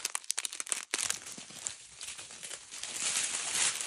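Plastic crinkling: a small zip-lock bag of diamond painting drills being handled, with a quick run of crackles at first, then a steadier rustle that gets louder near the end.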